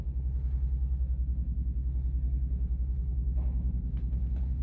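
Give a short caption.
Steady low hum throughout.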